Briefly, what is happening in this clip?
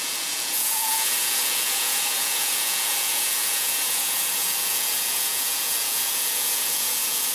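Sawmill band saw cutting lengthwise through a large log: a steady, noisy rush of the blade running through the wood.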